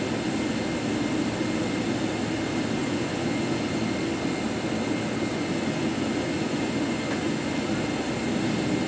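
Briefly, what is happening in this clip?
General Electric GE90 turbofan of a Boeing 777-300ER heard from inside the cabin, spooling up to takeoff thrust.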